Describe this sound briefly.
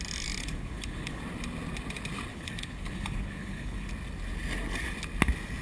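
Steady wind and water noise aboard a fishing boat at sea, with a few sharp knocks.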